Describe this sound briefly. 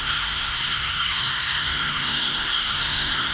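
Syma S107G remote-control helicopter in flight: its small electric motors and rotors give a steady high-pitched whine that wavers slightly in pitch.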